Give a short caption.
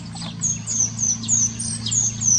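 Common starling singing: a varied run of short whistles, clicks and chirps.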